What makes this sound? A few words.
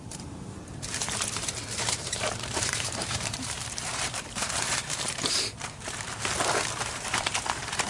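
aluminium foil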